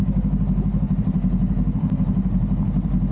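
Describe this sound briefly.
Motorcycle engine idling close by, a loud, steady, fast throb.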